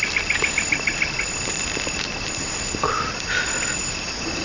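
Chorus of night insects: a steady, high shrill drone, with a quicker pulsed chirping of about seven pulses a second that stops about one and a half seconds in. Two short, higher calls come near the middle.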